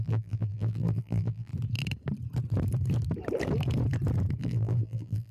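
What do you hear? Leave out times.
Muffled underwater sound picked up by a camera sealed in a homemade waterproof housing: a steady low rumble of moving water and bubbles, with frequent knocks and clicks of handling against the case.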